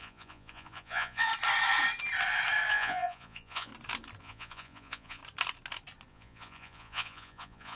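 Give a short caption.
Rapid, irregular plastic clicking and clacking of a Rubik's cube as its layers are turned by hand.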